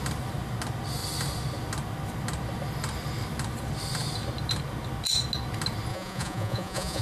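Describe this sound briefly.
Small steel chainsaw crankshaft parts and press tooling clicking and tapping against each other and the steel press bed as they are handled and set up.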